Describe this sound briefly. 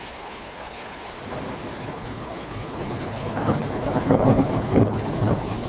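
Heavy rain falling steadily.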